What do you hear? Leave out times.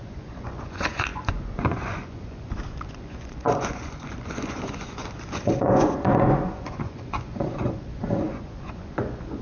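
Paper and cardboard packaging being handled on a wooden table: pages and paper inserts rustling and crinkling, with scattered light knocks as pieces are set down.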